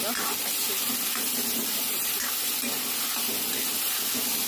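Chopped tomatoes, green chillies and onions sizzling as they fry in oil in a metal kadhai. A steel ladle stirs through them, clicking and scraping against the pan every half second or so.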